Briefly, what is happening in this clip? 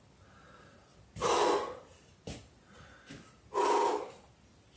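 A man breathing hard while he recovers between exercise sets.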